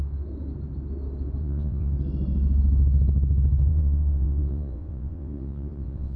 Trihydro industrial site, Lockport, IL, USA - Photographing geo-engineering along Illinois Canal
Just downstream from the asian carp electrified fence, an experimental barrier to keep the invading Asian Carp from reaching the Lake Michigan. Trihydro Corp. is assisting the Army Corps of Engineers in ongoing dredging and engineering operations, morphing these waterways beyond recognition.